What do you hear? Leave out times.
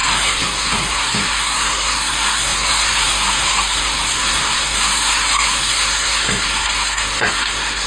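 Diced vegetables sizzling steadily in a hot frying pan as a wooden spatula stirs them.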